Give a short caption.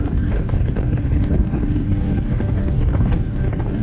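Vespa PX80 two-stroke single-cylinder engine, tuned with a DR 136 cylinder kit, running steadily at cruising speed under way, with wind buffeting the microphone.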